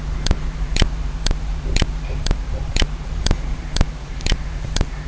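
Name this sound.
computer mouse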